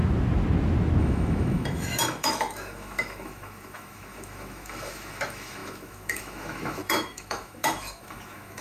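A low, steady rumble of wind that cuts off suddenly about one and a half seconds in. After it, knives and forks clink and scrape against dinner plates in a hushed room, in scattered sharp clinks.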